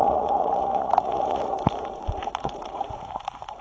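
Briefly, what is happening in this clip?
A snorkeler's breathing through the snorkel, picked up close by a camera mounted on the snorkel. Each breath is loud.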